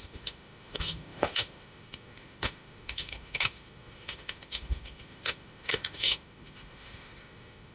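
Eating sounds: faint, scattered clicks and crackles as crispy breaded fried fish is picked apart by hand, the meat pulled off the bones, and eaten.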